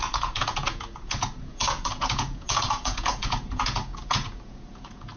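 Typing on a computer keyboard: irregular runs of keystroke clicks, thinning out to a few quieter taps in the last second or so.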